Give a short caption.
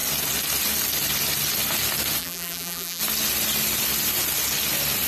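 A fresh batch of flour-coated chicken pieces deep-frying in hot oil in a wok: a steady sizzle with scattered small pops and crackles.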